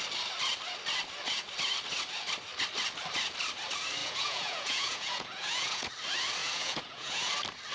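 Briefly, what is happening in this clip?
Toy remote-control car's small electric motor and gears whining, the pitch rising and falling over and over as it speeds up and slows down.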